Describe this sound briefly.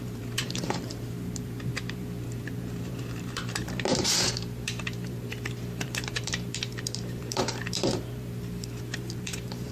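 A utility knife blade cutting into a dry, crumbly bar of recycled soap made of pressed chunks.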